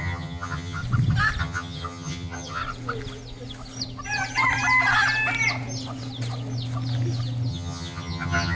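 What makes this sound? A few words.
chicken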